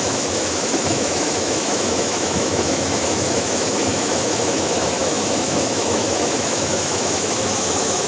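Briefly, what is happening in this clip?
Waterfall pouring into a plunge pool: a steady rush of falling water.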